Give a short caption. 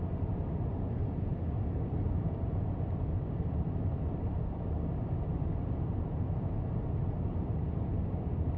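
Steady highway-cruising drone heard inside the cabin of a 2007 Acura RL at about 80 mph: road and engine noise, even and low.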